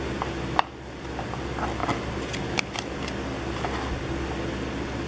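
Steady mechanical room hum, with a few light clicks and taps of cardboard trading cards being handled and flipped over. The sharpest click comes about half a second in, and a small cluster follows around one and a half to two and a half seconds in.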